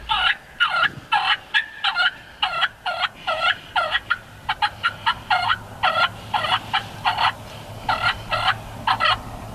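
Turkey calling: a long, even run of short, clipped notes, about two or three a second, with a few sharp clicks among them.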